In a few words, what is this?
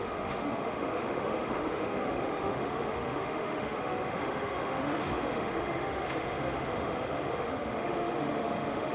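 RC truck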